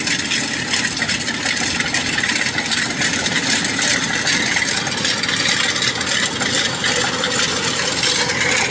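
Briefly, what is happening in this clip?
Tracked rice combine harvester's engine and machinery running steadily as it works through soft, muddy paddy.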